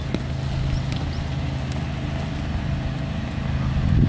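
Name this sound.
wind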